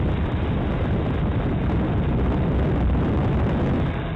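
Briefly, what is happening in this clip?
Hexacopter in flight, heard through a small camera mounted on the craft: a loud, steady rushing of propeller wash and wind buffeting the microphone, with no distinct motor tone.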